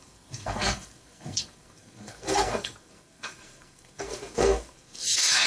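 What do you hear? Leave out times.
Scattered short clinks and knocks of a spoon and chopsticks against bowls and a pan, mixed with sounds from a small pet dog.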